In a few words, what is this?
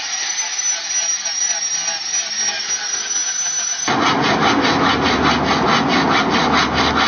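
angle grinder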